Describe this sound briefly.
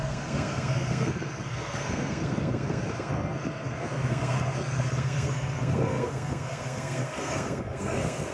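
Passenger train coach running at speed, heard from the open doorway: a steady low rumble of wheels on rails.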